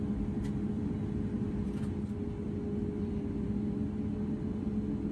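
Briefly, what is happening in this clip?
Cabin drone of a Boeing 737 MAX 8-200 with its CFM LEAP-1B engines running at idle, heard inside the cabin.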